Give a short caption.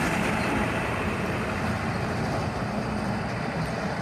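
Truck driving past close by and pulling away.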